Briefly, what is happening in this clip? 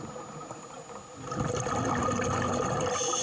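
Scuba regulator breathing under water.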